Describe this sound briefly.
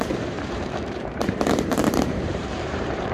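Aerial fireworks display: a continuous run of shell bursts, bangs and crackling.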